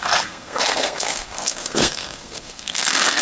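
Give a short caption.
Crinkling and rustling from sarees being handled, in two bursts.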